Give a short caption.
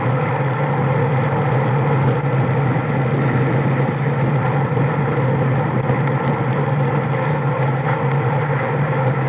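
Engine of the camera-carrying vehicle running steadily while travelling along a road, a constant loud drone at an unchanging pitch.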